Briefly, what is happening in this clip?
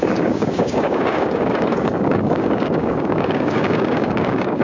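Wind gusting hard on the microphone aboard a Pearson 36 sailboat under way, with water rushing along the hull beneath it.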